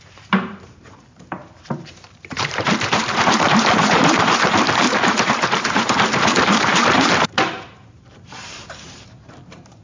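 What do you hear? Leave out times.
Epoxy primer being stirred by hand with a stick in a metal paint can: faint scraping and knocks against the can.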